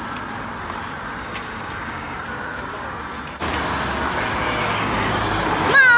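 Steady outdoor street ambience with distant road traffic. About two-thirds of the way through, the background shifts suddenly to a slightly louder, lower hum.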